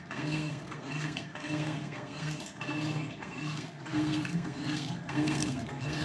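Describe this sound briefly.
Electrolux LTC10 top-loading washing machine in its agitation stage: the agitator swishes back and forth through soapy water.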